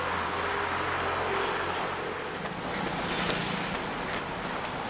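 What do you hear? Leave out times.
Road traffic.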